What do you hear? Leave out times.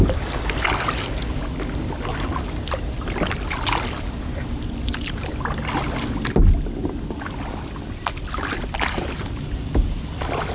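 Kayak paddling: the paddle blades dip and swish through the water at irregular strokes.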